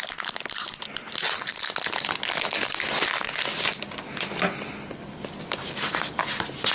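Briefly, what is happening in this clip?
Foil Pokémon trading-card booster pack being torn open.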